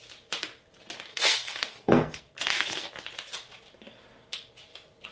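Blue painter's tape being pulled off the roll in several short ripping pulls, with crackling and rustling as the strip is handled and laid onto a glass build plate.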